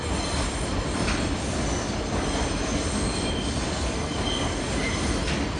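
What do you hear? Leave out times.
1984 Kawasaki-built R62 New York City subway train pulling into an underground station and running past at close range: a loud, steady rumble of wheels on rail, with high metallic wheel squeal ringing on and off throughout.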